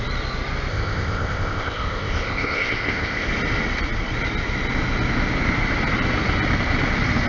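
Motorcycle under way, its engine running steadily beneath wind and road noise, growing a little louder in the second half.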